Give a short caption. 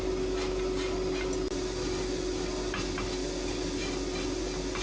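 Wooden chopsticks stirring dry, oil-free myeongyeopchae (shredded dried fish strips) in a nonstick frying pan, giving scattered light clicks and rustles, over a steady hum.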